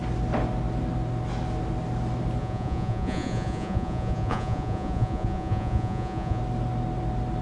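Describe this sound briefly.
Steady electrical hum and hiss of a lecture hall's room tone. A few faint clicks and knocks stand out.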